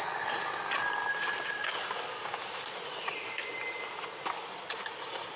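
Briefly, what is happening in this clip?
Steady high-pitched insect chorus, crickets or cicadas, with scattered soft clicks and a few short faint chirps.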